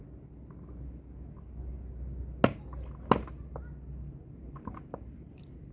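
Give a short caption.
Close handling noise: a few sharp clicks and light crackles.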